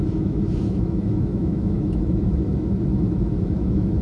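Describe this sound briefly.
Steady cabin noise of a Boeing 737-500 taxiing after landing, heard from a window seat over the wing: its CFM56 engines running at idle under a low, even rumble from the wheels on the taxiway.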